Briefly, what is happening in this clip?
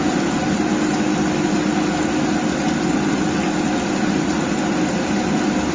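Chicken wing and potato curry simmering in a frying pan on the hob, a steady bubbling hiss under an even low machine hum.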